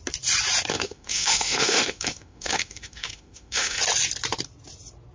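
A small handmade paper packet being torn open and unfolded by hand: paper crinkling and tearing in three main bursts, with small rustles and clicks between them.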